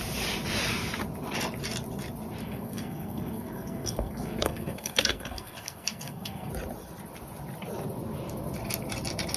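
A cat crunching dry kibble as it eats, heard as faint, irregular crunches and clicks.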